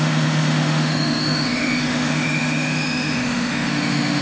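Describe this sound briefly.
Diesel pickup truck engine running hard under load on a chassis dyno: a loud, steady engine noise with a high turbo whistle that slowly rises in pitch.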